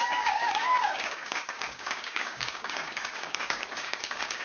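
Crowd applause and cheering: dense clapping, with high whoops rising and falling in the first second.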